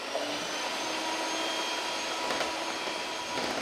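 Hand-held electric mixer running steadily, its beaters whipping chantilly cream in a plastic bowl.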